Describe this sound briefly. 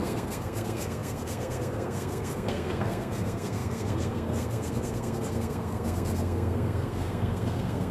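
Purple crayon rubbing and scratching on drawing paper without a break as a background is coloured in, with a few faint clicks in between.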